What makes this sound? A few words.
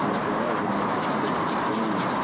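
brush on paper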